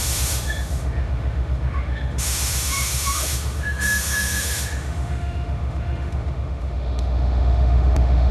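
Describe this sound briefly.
NJ Transit PL42AC diesel locomotive running with a steady low rumble as it hauls a Comet coach train.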